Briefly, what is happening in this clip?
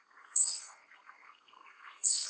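Paradise tanager calling.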